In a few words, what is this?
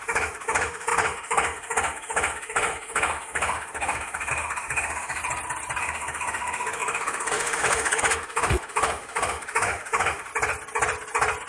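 tractor engine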